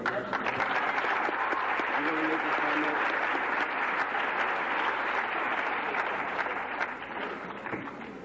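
Audience applauding, a dense steady clapping that eases off near the end, with a brief voice heard through it about two and a half seconds in.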